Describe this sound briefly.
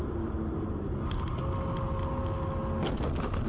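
Road and engine noise inside a moving car.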